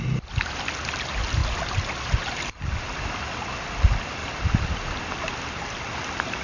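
Muddy rainwater running and splashing in a steady rush across a wet asphalt road in the rain. The sound drops out briefly twice.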